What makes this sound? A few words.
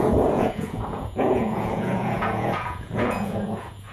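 dog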